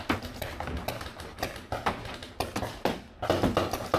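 Paintball markers firing: a run of sharp pops, several a second at uneven spacing, some louder than others.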